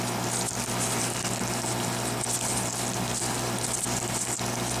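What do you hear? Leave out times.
Small metallic clicks and scrapes of a screwdriver working at the tiny side-panel screws of an iPhone 6, over a steady hum.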